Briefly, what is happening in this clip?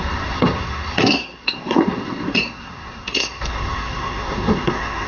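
Hand tools on a small Kohler engine's flywheel, sped up: scattered sharp metallic clinks and knocks of a wrench and a flywheel puller as the flywheel nut and flywheel come off.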